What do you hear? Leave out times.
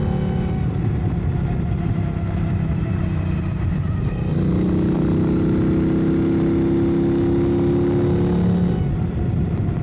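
Triumph Bonneville Bobber Black's 1200 cc parallel-twin engine through a full exhaust system, heard from the saddle while riding. The note climbs under acceleration, with a few brief dips along the way.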